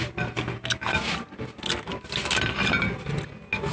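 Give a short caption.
Close-miked crunching and chewing of crispy breaded fried chicken, with crackling as the crust is torn apart by hand: a run of irregular small crackles and clicks.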